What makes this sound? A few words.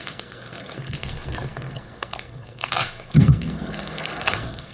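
card pack wrapper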